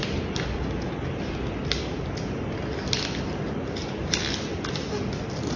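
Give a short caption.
A sheet of origami paper being folded and creased by hand on a glass tabletop: irregular crisp rustles and short scrapes of paper, over a steady low background noise.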